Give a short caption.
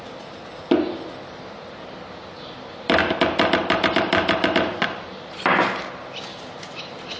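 Kitchen sounds of mixing batter in a plastic bowl.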